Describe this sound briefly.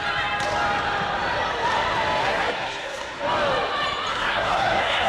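Indoor arena crowd noise with faint voices during a volleyball rally, with the thuds of the ball being struck.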